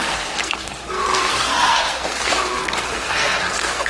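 Water trickling and splashing, with a few small gurgles.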